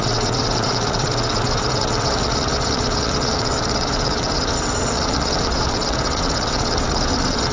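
A car's engine and tyre noise while driving, heard through a dashcam's built-in microphone from inside the cabin: a loud, steady drone with a low hum that starts suddenly.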